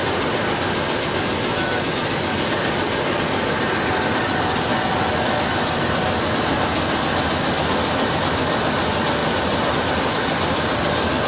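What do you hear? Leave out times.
Pakistan Railways GEU-20 (GE U20C) diesel-electric locomotive idling while standing, heard close alongside: a loud, steady engine run with no change in speed.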